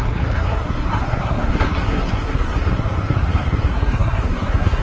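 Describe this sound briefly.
Bajaj Dominar 400 single-cylinder engine running at road speed, with wind noise on the microphone.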